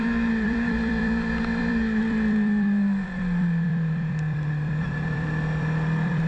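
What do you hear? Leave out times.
Honda CBR600RR inline-four engine running under load, heard from on board while riding.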